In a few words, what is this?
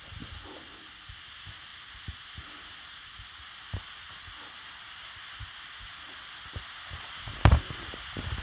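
ambient noise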